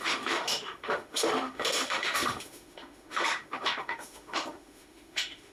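Small wooden box and loose wooden pieces clattering and knocking as a macaque rummages through them. The knocks come irregularly, several a second, and thin out near the end.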